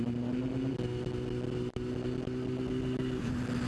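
Suzuki Bandit 600 motorcycle's inline-four engine running at steady cruising revs, heard from a helmet-mounted microphone. The pitch shifts slightly a couple of times. The recording cuts out briefly about halfway through.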